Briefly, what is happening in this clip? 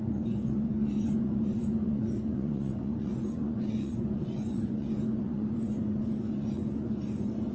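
A steady low hum with one fixed tone runs throughout. Over it come faint, irregular scratchy strokes of a paintbrush swirling tempera paint on a foam tray.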